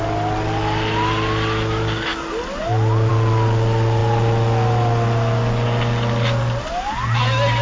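A fire truck's siren heard from inside the cab, wailing in slow rising and falling sweeps. Under it runs a loud, steady low hum that breaks off briefly twice.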